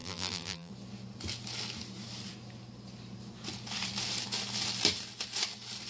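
White wrapping paper rustling and crinkling as a small package is untied and unwrapped by hand, growing louder in the last two seconds.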